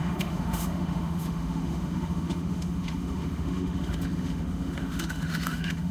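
A steady low hum inside a parked car, with scattered soft clicks and crackles of chewing fries.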